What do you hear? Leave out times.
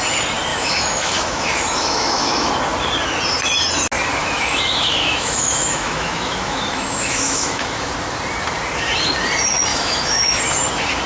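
Songbirds chirping and calling in short, scattered notes over a steady outdoor background hiss.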